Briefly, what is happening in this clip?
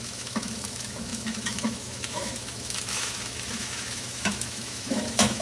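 Rice and vegetables frying with a steady sizzle in a nonstick skillet as cooked rice is spooned in and stirred, with scattered knocks and scrapes of spoon and wooden spatula against the pans.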